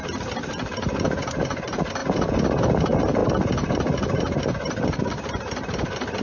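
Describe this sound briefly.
A small steam locomotive standing in steam.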